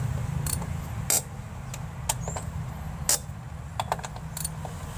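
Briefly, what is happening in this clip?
Mitsubishi Montero engine idling steadily under the open hood, with scattered sharp clicks over the idle.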